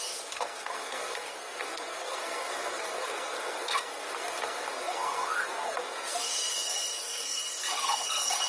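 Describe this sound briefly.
Handheld wood router running with a steady high whine as it rounds over the edge of a plywood sheet.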